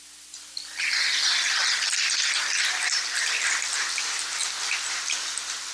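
Audience applauding, starting about a second in and slowly fading.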